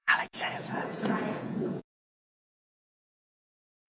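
A faint, low voice speaking quietly for about a second and a half just after the start, then dead silence.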